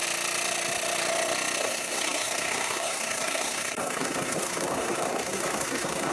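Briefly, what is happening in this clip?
Engine of a large-capacity water pump running steadily at an even pitch.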